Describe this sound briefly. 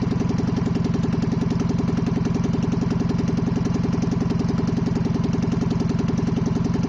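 NSU Prinz 598cc air-cooled two-cylinder engine running, on its first run after sitting locked up for a long time.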